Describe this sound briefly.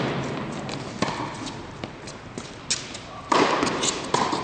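Tennis ball struck by a racket and bouncing on an indoor hard court, sharp pops that ring out in the large hall.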